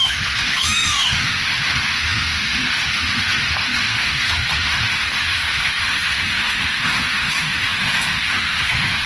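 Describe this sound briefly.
Young kittens mewing.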